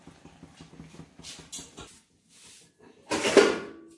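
Steel kitchen utensils being handled at a washing spot, with one loud clank of a steel pot about three seconds in that rings briefly. Before it there is a faint, rapid low patter.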